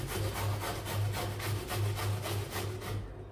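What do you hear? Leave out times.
A vegetable being grated on a box grater.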